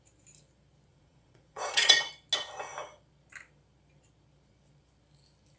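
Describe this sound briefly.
Stainless steel hand-held lemon squeezer being handled: a few faint taps.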